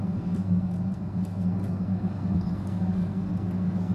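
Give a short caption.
Steady low mechanical hum, with metal kebab skewers clinking and scraping as koobideh kebabs are pulled off them onto flatbread.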